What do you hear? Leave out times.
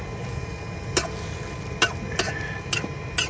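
Cabbage and pork cooking in a pan over a wood fire: about a dozen sharp, irregular clicks and taps over a low steady hiss.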